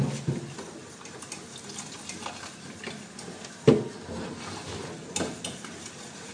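A utensil stirring thick béchamel sauce in a metal saucepan: soft scraping with scattered light knocks against the pan, one louder knock a little past the middle.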